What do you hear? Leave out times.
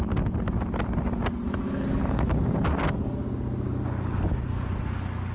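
Ford Mustang Boss 302's 5.0-litre V8 exhaust rumbling as the car pulls away and drives off.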